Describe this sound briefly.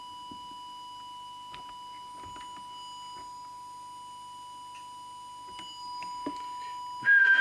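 A steady 1 kHz test tone from an audio oscillator, the kind used to set FM deviation when aligning a CB radio's transmitter.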